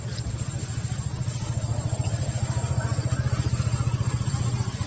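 A small engine running steadily with an even low throb, growing a little louder in the middle.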